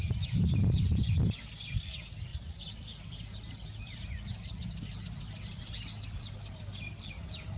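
Small birds chirping, many quick high notes, over a low rumble that is loudest for the first second and a half and then settles into a steady low hum.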